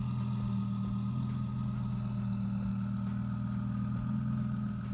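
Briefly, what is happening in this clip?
Twin-turbocharged Audi R8's 5.2-litre V10 idling steadily after a cold start, with a steady high whine above the low engine note.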